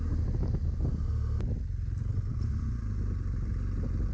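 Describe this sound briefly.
BMW R1250GS Adventure's boxer-twin engine running as the bike rides slowly, heard from on board, with the engine speed changing several times.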